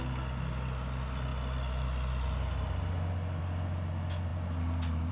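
John Deere 7600 tractor's diesel engine running as it pulls away with a mower, a steady low drone that changes note about halfway through.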